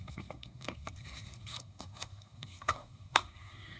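Plastic Blu-ray case being handled and shut: a run of light clicks and rustles, then two sharper plastic clicks near the end, over a steady low hum.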